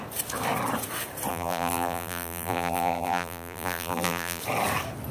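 Dogs, a pit bull and a Newfoundland, growling in play while tugging on a rope toy: a string of short growls at uneven intervals.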